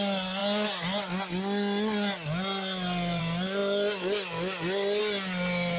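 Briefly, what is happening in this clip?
Two-stroke chainsaw run up to full throttle.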